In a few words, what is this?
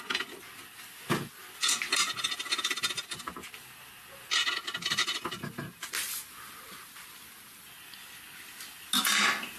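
metal parts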